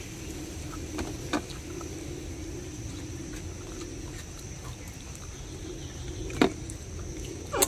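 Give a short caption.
Fingers mixing water-soaked rice (panta bhat) and banana in a steel bowl, with chewing, soft wet sounds and a few sharp clicks against the bowl.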